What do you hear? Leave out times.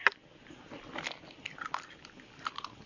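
Peanuts being crushed with a pestle in a small mortar.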